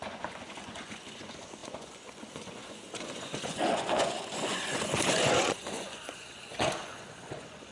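Mountain bike passing close by on a dirt trail: tyres skidding and scraping through loose dirt, with the rear hub's freewheel ticking as it coasts. The sound is loudest about three and a half to five and a half seconds in, with one sharp knock about six and a half seconds in.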